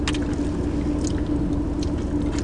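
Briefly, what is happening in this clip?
Close-miked chewing and wet mouth sounds of people eating breaded chicken tenders, many small scattered clicks, over a steady low hum.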